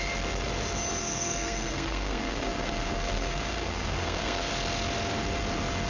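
A constant, very loud wall of distorted noise from many audio tracks stacked on top of one another, with a steady mid-pitched tone running through it.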